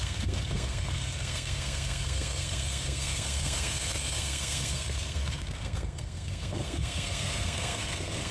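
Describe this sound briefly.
Ground fountain fireworks spraying sparks with a steady hiss.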